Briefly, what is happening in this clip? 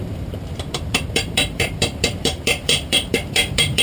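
Hand tools working on a Land Rover Defender's track rod end: two single knocks.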